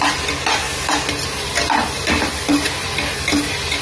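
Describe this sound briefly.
Vegetables sizzling in hot oil in a pressure cooker.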